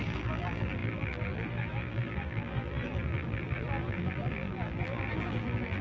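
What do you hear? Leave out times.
Street traffic around jeepneys: vehicle engines running and idling.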